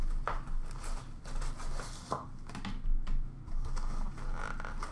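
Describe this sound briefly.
Hands opening a sealed hockey card box: plastic wrapping tearing and crinkling, with scattered clicks and taps as the box and cased cards are handled, over a steady low hum.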